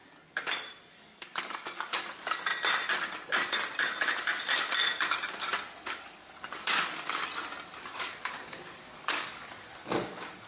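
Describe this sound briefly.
Mechanical plastic toy dog walking on a stone floor.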